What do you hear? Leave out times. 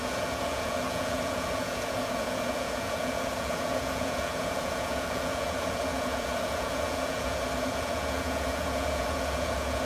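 Camp Chef pellet grill running under its Savannah Stoker controller: a steady fan hum.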